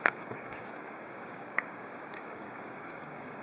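A handful of short, sharp little metal clicks from a disassembled lock cylinder being handled as its pins are removed. The loudest comes just after the start.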